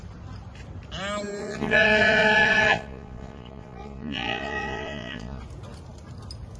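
Sheep bleating: a rising call about a second in runs into a long, loud, steady bleat, then a shorter, quieter bleat follows about four seconds in.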